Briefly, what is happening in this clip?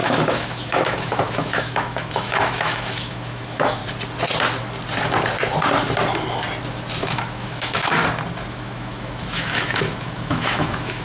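Paper gift bag and clear plastic bag being handled and opened: irregular crinkling and rustling with scattered sharp crackles and taps.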